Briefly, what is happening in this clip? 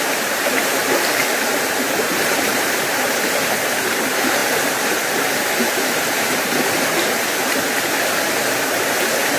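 Water of a small stream flowing steadily, an even rush without breaks.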